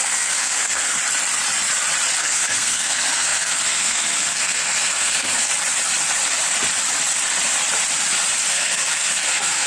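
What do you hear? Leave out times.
Pieces of meat sizzling steadily as they fry in oil in a large steel pan over a wood fire, with a few faint clicks.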